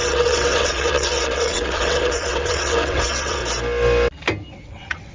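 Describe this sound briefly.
Bench-top grinder grinding a bevel (chamfer) onto the edge of a control-arm bushing so it will start into the axle's bore.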